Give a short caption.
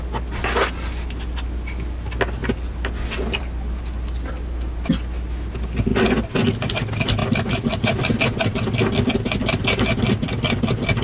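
Light, irregular clicks and taps of small RC parts being handled and fitted as the driveshafts go onto the transmission of the 1/10 crawler kit.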